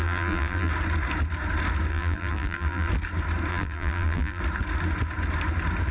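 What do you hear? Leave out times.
Steady low rumble of wind and road vibration picked up by a seat-post-mounted GoPro Hero 2 on a moving bicycle, with scattered small knocks from the road surface.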